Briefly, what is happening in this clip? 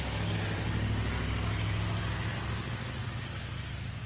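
A large motor vehicle passing by.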